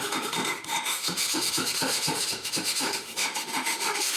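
A flat metal scraper blade scraping rust scale off a rusty steel plate in quick, short, repeated strokes.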